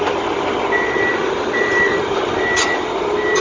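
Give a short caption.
Drilling machine's engine running and changing pitch as it moves under power.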